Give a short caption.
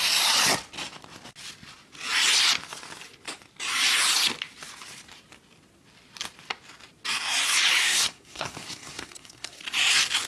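The small blade of a Victorinox Camper pocket knife slicing through a sheet of paper in about seven separate strokes. Each cut is a short papery hiss, with short pauses between.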